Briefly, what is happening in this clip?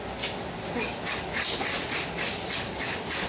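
Irregular taps and clicks of kitchen work: a knife chopping vegetables on a cutting board and a utensil stirring in frying pans of cooking meat.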